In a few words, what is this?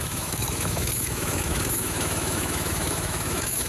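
minibike engine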